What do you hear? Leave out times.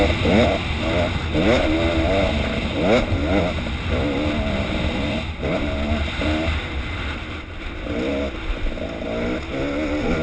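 Dirt bike engine revving up and down again and again as the rider works the throttle up a rocky climb. A steady rush of noise runs under the engine.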